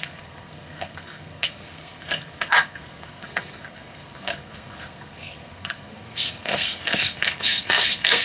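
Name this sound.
spray bottle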